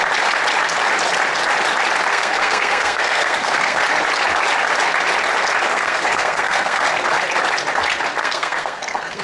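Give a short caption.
Theatre audience and cast applauding.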